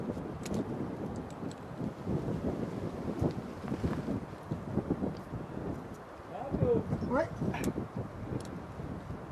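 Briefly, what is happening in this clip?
Wind gusting across the microphone, a rough, uneven noise that swells and eases, with a few faint clicks.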